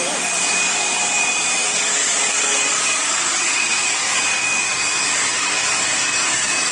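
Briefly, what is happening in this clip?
Vacuum cleaner running steadily with a constant high whine, its hose nozzle held against a cat's fur to groom it.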